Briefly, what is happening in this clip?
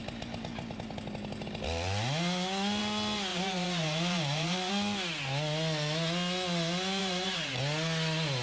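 Two-stroke chainsaw cutting silver maple wood.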